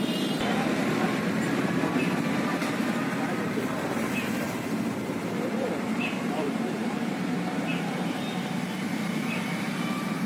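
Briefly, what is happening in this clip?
Steady outdoor traffic noise with indistinct background voices.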